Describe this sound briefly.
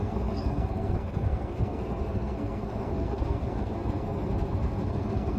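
Diesel engine of a Hudswell Clarke shunting locomotive running steadily as it draws up to its coaches.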